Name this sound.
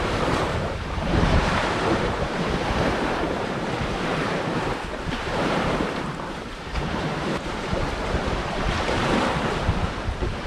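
ocean waves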